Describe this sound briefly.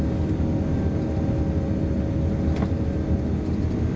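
Boeing 787-9's Rolls-Royce Trent 1000 turbofans at takeoff power, heard from inside the cabin during the takeoff roll.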